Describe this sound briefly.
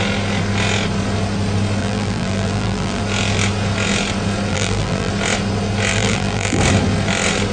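Corded Magnessage electric vibrating massager running with a steady low hum while pressed against a cat's fur.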